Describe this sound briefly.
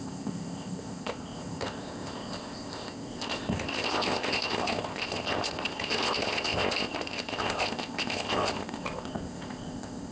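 Domestic straight-stitch sewing machine stitching through cotton fabric.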